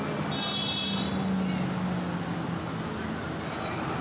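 Street traffic with vehicle engines running, a steady low hum over road noise, and crowd voices underneath. A brief high-pitched tone sounds about half a second in.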